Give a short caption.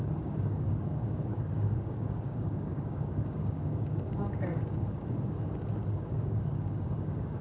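Car cabin noise while driving: a steady low rumble of engine and road.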